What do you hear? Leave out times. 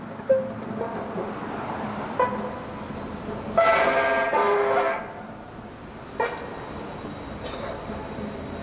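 Free improvisation on violin, cello and guitars: scattered plucked and scraped notes over held tones.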